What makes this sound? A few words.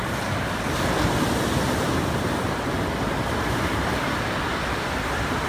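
ocean waves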